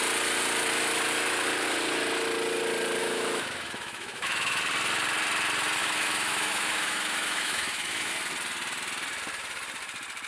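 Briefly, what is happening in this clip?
Engine of a homemade all-terrain vehicle running as the machine drives through snow toward the microphone.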